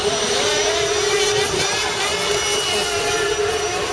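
A jet engine running at a steady pitch: a loud, even rush with a constant whine over it.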